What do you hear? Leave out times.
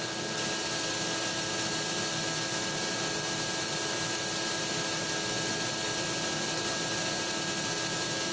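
Large Shop Vac wet/dry vacuum running steadily, a motor whine over rushing air as it sucks through a long hose.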